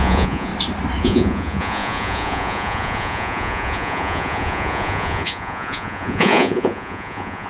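Crayfish shell cracking as the tail is twisted and broken off by hand, with one short loud crunch about six seconds in. Faint bird chirps sound in the background, and a low hum stops shortly before the crunch.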